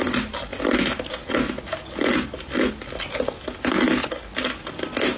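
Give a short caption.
Chunks of hard ice being bitten and chewed close to the microphone.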